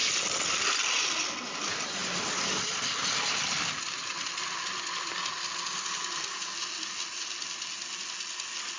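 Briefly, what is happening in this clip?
Battery-powered Plarail toy Shinkansen trains, a 700 series Hikari Rail Star and a 0 series, running on plastic track: a steady clattering rattle of small motors, gears and wheels on the track. It swells and fades several times as the trains pass closer to and farther from the microphone.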